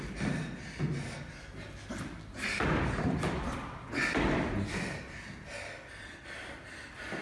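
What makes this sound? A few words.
plyo box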